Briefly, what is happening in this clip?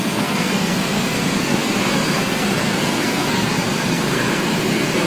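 Steady noise of the electric blower fan keeping an inflatable obstacle course inflated, with faint children's voices under it.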